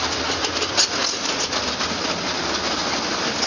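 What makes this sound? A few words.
tank engine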